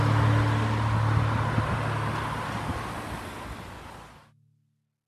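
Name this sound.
acoustic guitar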